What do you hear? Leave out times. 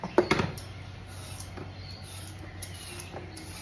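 Carrot being peeled over a plastic bowl: faint short scraping strokes.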